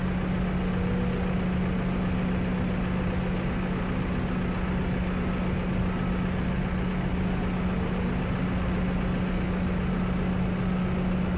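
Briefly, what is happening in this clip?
Loud, steady machinery drone with a strong constant low hum, from engines idling on the airport ramp.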